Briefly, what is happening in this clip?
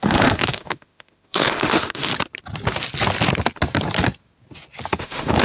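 Close, scratchy rustling and crackling in irregular bursts, with a few sharp knocks.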